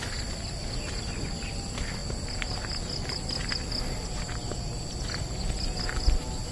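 Insects droning steadily at several high pitches, with a run of quick chirping pulses about two and a half seconds in. Light footsteps on a dirt trail tick in between.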